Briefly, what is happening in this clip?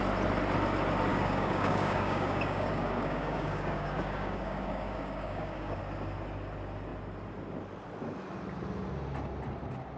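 Narrow-gauge diesel shunting locomotive running.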